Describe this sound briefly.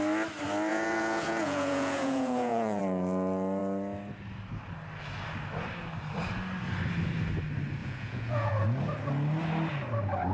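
Rally car engines revving hard in turn as several cars drive fast over a loose gravel stage: the BMW M3 E36 and a Mitsubishi Lancer Evo. The revs repeatedly climb and drop with gear changes and lifts off the throttle, and tyres scrabble on the gravel.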